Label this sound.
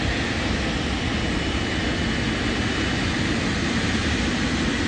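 jet engine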